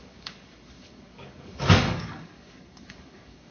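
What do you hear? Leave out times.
Stainless-steel plates knocking against each other and the wire rack of a dishwasher's lower basket as they are set in, a couple of sharp metallic knocks with a short ring.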